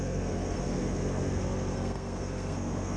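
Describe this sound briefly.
2016 Polaris Sportsman 570 ATV's single-cylinder engine running under way, its pitch rising and falling with the throttle.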